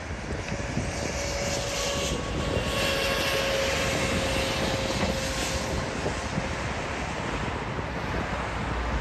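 Landing jet airliner's engines, a steady whine over a broad rush.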